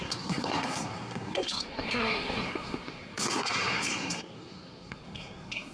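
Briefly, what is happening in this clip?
A tennis rally: racket strikes on the ball and ball bounces, with quick footsteps on the court between them.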